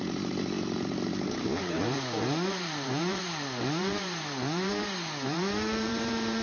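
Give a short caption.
Stihl two-stroke chainsaw running.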